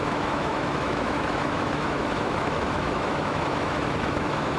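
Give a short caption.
Small RC foam plane's motor and propeller running at a steady throttle, heard through the onboard camera as an even rush with a constant hum.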